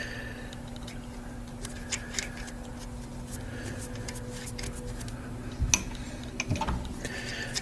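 Hex nut being screwed by hand along a freshly cut 3/8-16 thread to test the fit, giving light metallic clicks and scrapes, sharpest a little past halfway. A steady low hum runs underneath.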